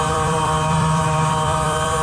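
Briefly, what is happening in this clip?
Handheld percussion massage gun running steadily against the back: a constant motor buzz and hum that holds one speed throughout.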